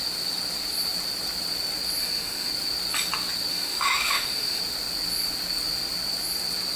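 A steady high-pitched whine, like an insect trill, with a faint higher chirp about once a second. About three and four seconds in come brief clinks and scrapes of a ladle and glass bowl as beaten egg is poured over a seafood pancake in a frying pan.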